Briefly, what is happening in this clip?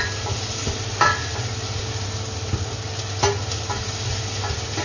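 Garlic and onion sizzling in hot oil in a stainless steel saucepan while a nylon spatula stirs them, sautéing the base for a curry. A few times the spatula knocks against the pot with a short metallic clink.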